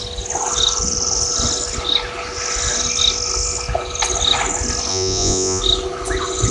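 Wild chorus of insects and birds: a high buzzing phrase about a second long repeats roughly every two seconds, with short high chirps in between, over a faint steady hum.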